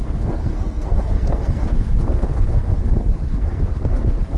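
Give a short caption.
Wind buffeting the camera microphone during a fast ride on an electric mountain bike, a steady low rumble, with the tyres rolling over a dirt and gravel road.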